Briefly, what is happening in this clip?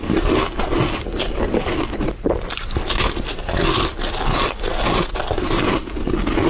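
Close-up biting and chewing of soft, frosty ice sticks: a dense, unbroken run of crunching and crackling.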